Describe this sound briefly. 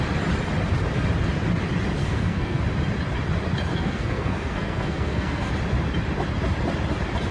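Mixed freight train's cars rolling steadily past on the rails.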